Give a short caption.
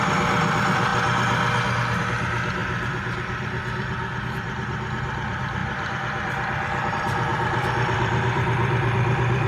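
Bearing lubricity test machine running.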